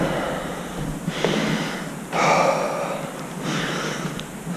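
A man's breathing, a few hard breaths in and out, each about a second long.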